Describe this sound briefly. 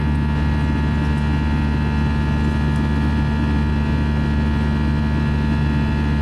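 Airbus A321 jet engines and airflow heard from inside the cabin during the climb after takeoff: a loud, steady drone with a layer of steady high tones that does not change.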